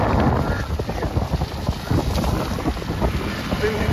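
Wind buffeting the microphone: an irregular low rumble, louder in the first half second.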